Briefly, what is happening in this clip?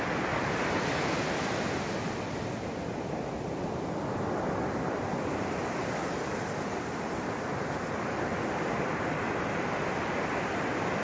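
Ocean surf breaking on a sandy beach, a continuous rush of waves that swells and eases as each wave comes in and washes up the shore.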